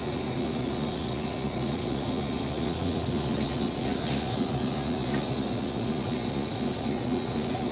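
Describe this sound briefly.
Electric hair clipper running with a steady hum.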